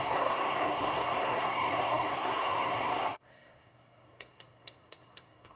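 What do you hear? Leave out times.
Electric mixer running steadily on low speed, beating cake batter.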